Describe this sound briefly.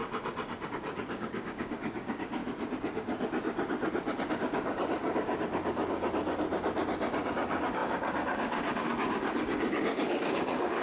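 Steam locomotive 3526, a New South Wales 36 class 4-6-0, approaching under steam: a quick, even run of exhaust chuffs that grows steadily louder as it draws near.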